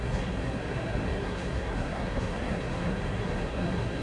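Empty coal hopper cars of a freight train rolling past on the rails: a steady rumble of wheels and car bodies.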